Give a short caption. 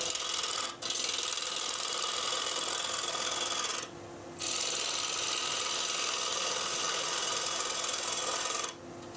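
A gouge roughing down a dry laburnum log spinning on a wood lathe: a continuous rasping hiss of the cut, broken by about seven short pauses where the tool comes off the wood. Under it is the steady hum of the lathe and the dust extractor.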